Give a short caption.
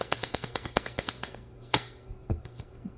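Tarot cards being shuffled by hand.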